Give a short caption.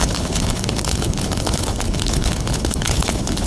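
Wood fire crackling: a steady low hiss with irregular sharp pops and snaps.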